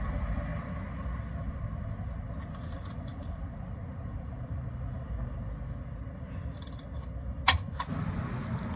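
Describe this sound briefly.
Light clicks and scrapes of hands spinning a new oil filter onto its mount under a truck, over a steady low rumble.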